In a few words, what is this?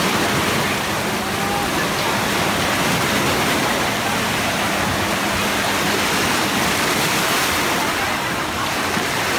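sea waves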